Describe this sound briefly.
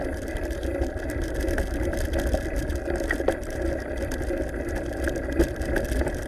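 Mountain bike rolling over a stony gravel track: wind rumbling on the bike-mounted camera's microphone and a steady rolling hum.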